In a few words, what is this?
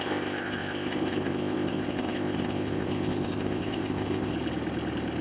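van engine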